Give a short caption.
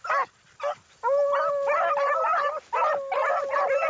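Pack of beagles baying as they run a rabbit's track.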